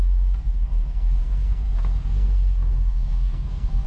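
A 1974 Dodge Challenger's V8 engine running steadily, its sound heavy and low-pitched and even throughout, with no revving.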